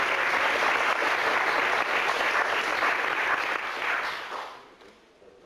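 Audience applauding steadily, then dying away about four and a half seconds in.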